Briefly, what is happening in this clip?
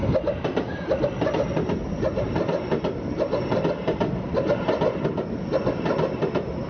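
Japanese level-crossing alarm ringing steadily with the barriers down.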